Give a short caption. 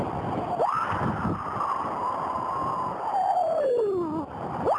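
Strong wind buffeting the microphone during a paraglider flight.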